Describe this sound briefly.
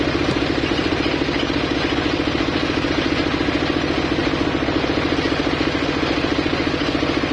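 Homemade engine-driven circular saw running.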